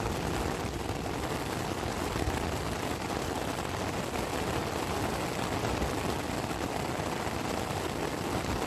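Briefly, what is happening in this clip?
Heavy rain falling on the fabric of a tent, heard from inside as a steady, dense patter, with a low rumble swelling now and then underneath.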